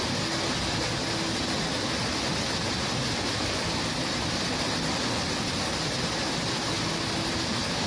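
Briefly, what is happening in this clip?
Fountain jets spraying up and splashing down into a pool, a steady unbroken rush of falling water.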